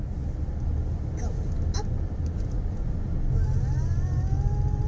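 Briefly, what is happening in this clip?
Car interior road noise while driving: a steady low rumble from engine and tyres, with a few brief clicks.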